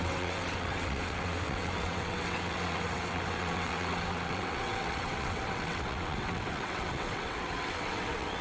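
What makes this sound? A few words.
bulldozer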